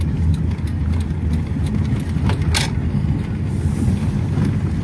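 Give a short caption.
Steady low engine and road rumble inside a moving car's cabin.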